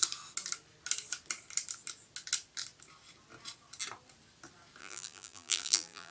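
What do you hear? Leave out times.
Rolled newspaper tubes being woven around a can: scattered light ticks and clicks with short papery rustles as the tubes are bent, pushed over each other and rubbed against the can.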